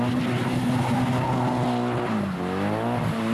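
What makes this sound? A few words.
drift car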